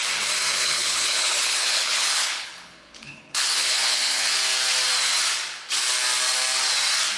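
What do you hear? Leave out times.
Hammer drill boring into a tiled floor with a masonry bit.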